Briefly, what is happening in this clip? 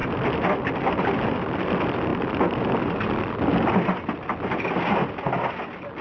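Opel Corsa A 1.2's four-cylinder petrol engine pulling hard, heard from inside the cabin, under a dense crackling rattle of gravel thrown against the floor and wheel arches.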